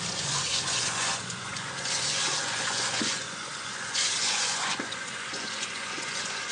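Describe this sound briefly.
Water from a salon shampoo basin's handheld spray head running steadily over wet hair and splashing into the basin as shampoo is rinsed out.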